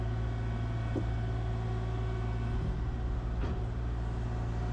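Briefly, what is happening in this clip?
Engine of a piece of excavation machinery running steadily.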